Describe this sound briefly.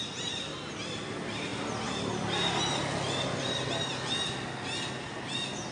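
Outdoor forest ambience of birds or insects calling.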